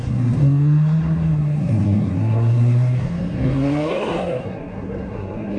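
Mk4 Volkswagen Golf GTI's engine revving hard as the car launches from the autocross start and accelerates through the cone course, its pitch rising and dropping with throttle and gear changes. About three and a half seconds in there is a brief hiss.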